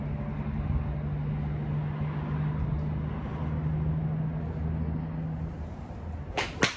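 Strong wind rumbling on the microphone, then near the end a golf swing: the club swishing down and striking the ball off the hitting mat, two sharp sounds a fraction of a second apart.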